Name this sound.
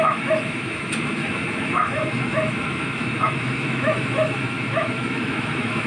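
dog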